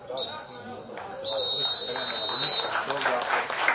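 Referee's whistle giving the final whistle: a short blast, then one long blast of over a second, ending the match. Scattered clapping follows at once.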